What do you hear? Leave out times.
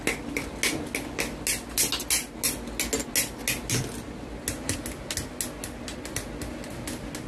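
Plastic model kit parts being handled: a series of sharp plastic clicks and taps.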